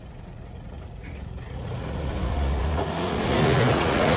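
Off-road SUV engine revving as it pulls through mud. It grows steadily louder over the second half, with a rushing noise building near the end.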